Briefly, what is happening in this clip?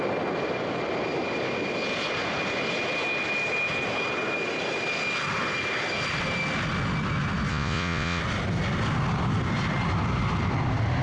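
Embraer E190's twin GE CF34 turbofans spooling up to take-off power.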